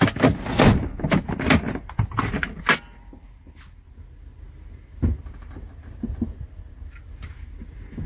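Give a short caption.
Clattering knocks and rattles of a truck cab's plastic storage-compartment lids and fittings being handled.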